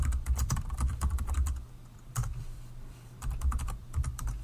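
Computer keyboard typing in quick bursts of keystrokes: a run of key presses, a single louder key strike about two seconds in, then another short burst about a second later.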